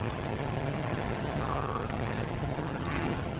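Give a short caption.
Wind buffeting the microphone of a camera riding a bicycle around an asphalt pumptrack, with rumbling tyre noise that swells and dips through the turns and rollers. A few sharp knocks come from the bike.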